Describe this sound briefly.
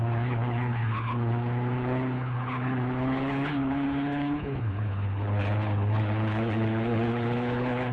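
Renault Clio 1.8-litre 16-valve four-cylinder engine at racing revs from on board, climbing in pitch through the gears on each straight and dropping sharply at each shift and braking point.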